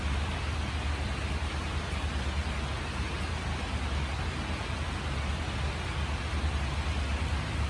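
Rain falling steadily: an even hiss with a constant low rumble beneath it.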